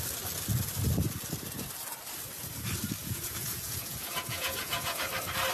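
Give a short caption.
A high-pressure water jet hisses and splashes against a rusty cast-iron lathe bed.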